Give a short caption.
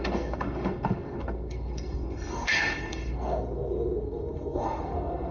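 Ruger-57 pistol being handled and checked unloaded: a few sharp metallic clicks of its action.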